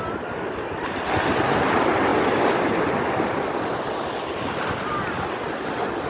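Surf breaking and washing up over the sand, swelling about a second in and then slowly easing off.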